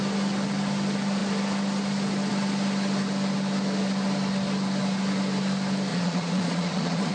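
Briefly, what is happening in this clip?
Airboat's engine and propeller running at a steady cruising speed: one loud, constant drone with many overtones, holding the same pitch throughout.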